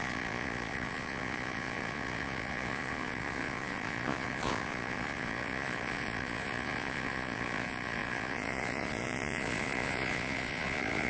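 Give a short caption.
Sambar boiling in a steel pot on a gas stove: a steady bubbling hiss.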